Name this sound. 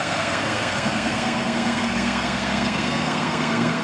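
truck engine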